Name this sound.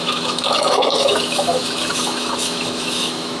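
running water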